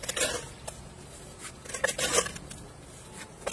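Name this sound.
trowel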